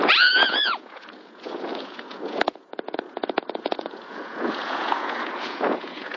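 Wind rushing over a phone's microphone and road rumble as a bicycle coasts fast down a steep hill. A short, loud, high-pitched squeal that rises and falls comes about half a second in, and a quick run of clicks and knocks follows around two and a half seconds in.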